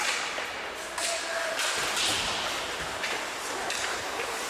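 Indistinct distant voices with several short scraping bursts and scattered knocks, as from a game going on.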